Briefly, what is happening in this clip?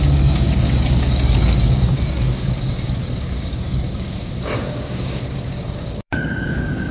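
Ford F-250 pickup's engine running as the truck moves off and drives along. It comes in short stretches that cut off abruptly.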